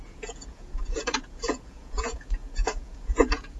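Hands of a plastic teaching clock being turned round the dial by hand, its mechanism giving a faint, irregular run of small clicks.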